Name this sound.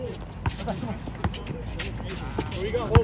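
basketball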